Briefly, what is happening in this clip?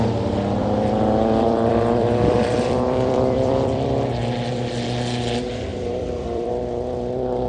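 VW-engined tubular off-road race buggy running hard.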